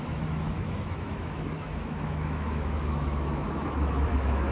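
Road traffic: a motor vehicle's engine hum and tyre noise, growing louder about three and a half seconds in as it comes closer.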